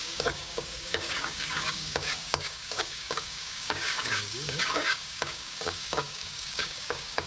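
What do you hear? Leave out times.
Ginger, onion and chili frying in hot oil in a pan, sizzling steadily while a spatula stirs them, with many irregular clicks and scrapes of the utensil against the pan.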